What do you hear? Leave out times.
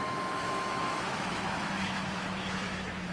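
NOAA Weather Radio warning alarm tone.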